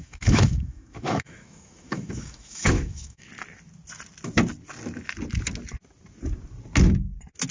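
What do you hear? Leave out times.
Opel Astra J's body being handled: a string of clunks, knocks and rustles.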